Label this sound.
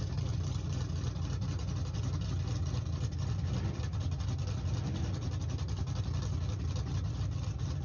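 pickup truck engine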